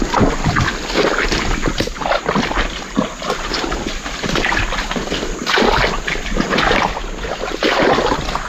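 Footsteps squelching and splashing through waterlogged swamp mud, one step after another, with a few louder splashes in the second half.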